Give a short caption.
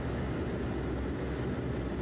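Cabin noise of a De Havilland Canada Dash 8 Q400 taxiing: its Pratt & Whitney PW150A turboprop engines and propellers running steadily, heard from a window seat beside the propeller.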